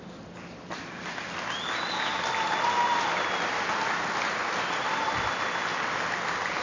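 An audience of assembly-plant workers applauding, swelling about half a second in and then holding steady.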